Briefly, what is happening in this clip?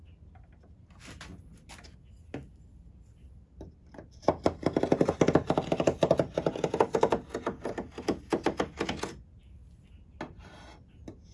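Japanese handsaw cutting through thin walnut kumiko strips, quick rasping strokes.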